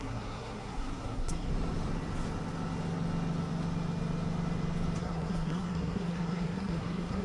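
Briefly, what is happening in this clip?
Mercedes-Benz Citaro C2 city bus's diesel engine running, a steady low hum whose pitch shifts a couple of times, with a few faint clicks.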